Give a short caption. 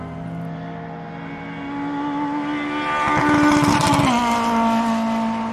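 Race car engine sound at high revs. The pitch climbs.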